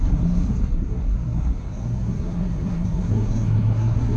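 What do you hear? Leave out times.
Jaguar F-Type SVR's supercharged V8 running hard on a winding road, its note rising and falling with throttle and gear changes.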